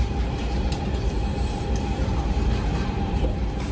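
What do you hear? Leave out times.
Steady low rumble of background noise with a constant mid-pitched hum running through it, and a few faint light clicks.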